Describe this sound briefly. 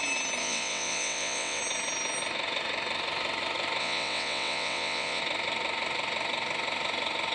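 The Detroit Diesel Series 50 inline-four diesel of a 1996 Nova RTS city bus running steadily, its pitch holding even.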